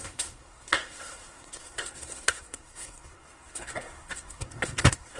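Scattered light clicks and taps of a knife blade meeting the countertop as a log of bread dough is cut into pieces, with a duller thump a little after five seconds in.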